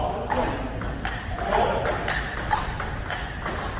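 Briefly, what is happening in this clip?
Table tennis balls clicking off bats and tables in rallies.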